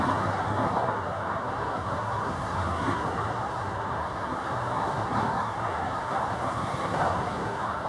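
Steady rushing outdoor background noise with a few faint knocks.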